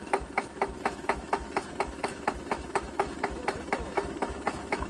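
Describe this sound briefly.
An electric starter cranks a Cunewalder single-cylinder hopper-cooled diesel with a steady whir.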